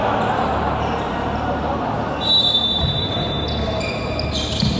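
Basketball game in a reverberant gym: ball bouncing on the hardwood court and players moving, with a long high squeal starting about two and a half seconds in that fits sneakers squeaking on the court, and shorter squeaks near the end.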